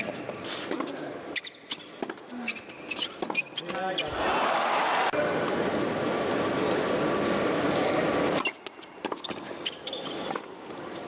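Tennis played in an indoor arena: sharp racket strikes on the ball during a rally, then crowd applause about four seconds in that lasts about four seconds, then the ball bounced on the court before the next serve.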